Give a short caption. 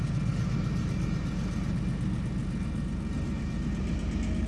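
Diesel freight locomotives working slowly past.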